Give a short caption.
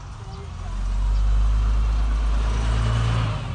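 A vehicle passing by.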